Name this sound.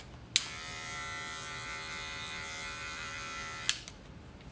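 hair clippers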